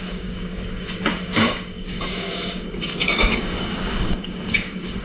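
Metal spoon and fork clinking and scraping against a ceramic plate while eating, a few separate sharp clinks with the loudest about a second in.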